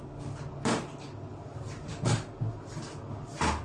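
Overhead kitchen wall cabinet being opened and handled while a bottle is put away: five sharp knocks and clunks, two of them close together near the end.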